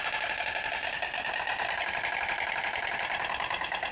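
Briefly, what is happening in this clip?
Ruddy shelducks calling.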